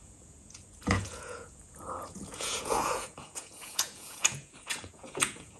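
Bare fingers mixing and pressing rice with mutton gravy on the plate: a soft thump about a second in, then a cluster of wet squishing sounds and a string of small sticky clicks.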